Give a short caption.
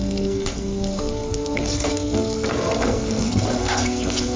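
Chopped onion, garlic and carrot slices sizzling in a hot wok while a metal ladle stirs them, scraping and clinking against the pan.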